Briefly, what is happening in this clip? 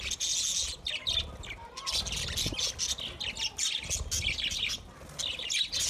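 A flock of budgerigars chattering: a dense run of quick high chirps and squawks that comes in waves.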